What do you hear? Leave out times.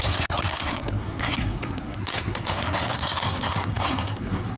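Small plastic toy kitchen pieces being picked up, moved and knocked together: irregular light clicks and clatters. A steady low hum runs underneath.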